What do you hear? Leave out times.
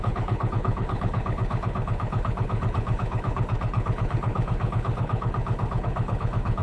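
Outrigger fishing boat's engine running steadily.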